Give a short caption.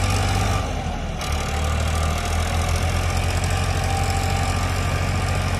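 Farmtrac 60 tractor's three-cylinder diesel engine pulling a disc harrow through the soil, a steady low chugging under load.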